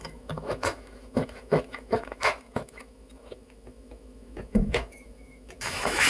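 A string of small clicks and taps, then a dull knock and a brief rustling scrape near the end, as a large plastic drink bottle and a frosted glass mug are handled on a stone countertop just after pouring.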